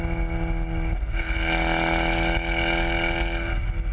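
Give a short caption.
VW Golf R's turbocharged 2.0-litre four-cylinder through a Borla aftermarket exhaust, driven hard.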